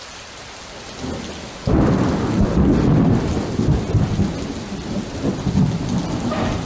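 Rain falling steadily, then a sudden loud clap of thunder about one and a half seconds in that goes on as a long, uneven rumble.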